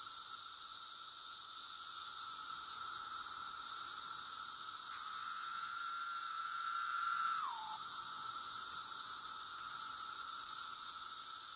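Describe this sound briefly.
Loud, steady chorus of periodical 17-year cicadas (Brood XIII) in the trees.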